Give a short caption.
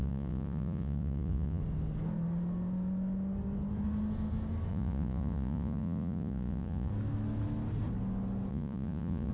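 Opel Kadett GT/E historic race car's engine heard from inside the cabin, running hard at racing speed: the pitch climbs as it revs out and steps down at each gear change, with some easing and recovery as it goes through corners.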